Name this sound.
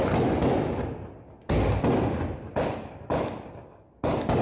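fireworks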